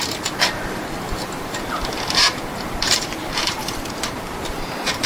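Scattered light clicks and rattles of a steel tape measure being held and adjusted against a metal bumper, with some rustling.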